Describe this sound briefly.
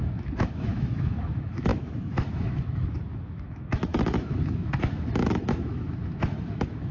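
Aerial fireworks display: shells bursting in a rapid, irregular series of sharp bangs and crackles over a continuous low rumble.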